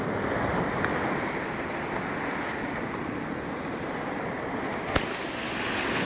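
Steady rush of sea surf washing over a sandy beach, mixed with wind buffeting the microphone. A sharp click comes about five seconds in, and after it the noise turns brighter and hissier.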